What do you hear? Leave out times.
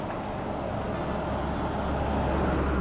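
A diesel lorry passing close in the oncoming lane.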